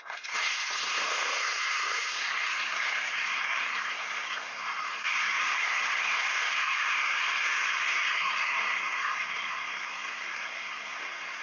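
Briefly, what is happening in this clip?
Duromax gas-engine pressure washer (5 HP) being started: a few short pulls.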